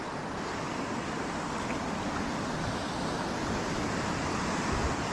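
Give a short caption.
Rushing whitewater rapids that grow steadily louder as the canoe runs into them.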